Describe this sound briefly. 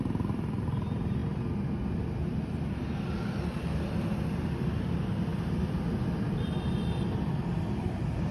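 Road sweeper truck running at crawling speed as it sweeps the gutter: a steady, loud drone from its engine and sweeping gear, mixed with passing road traffic.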